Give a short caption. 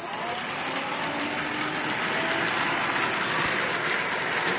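Vintage Parmele & Sturges O-scale electric locomotive, twin motors driving all wheels through chains and gears, running on three-rail track and pulling a freight train.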